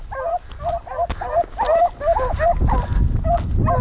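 Beagles giving tongue on a rabbit track: quick, overlapping barks, several a second, from more than one hound.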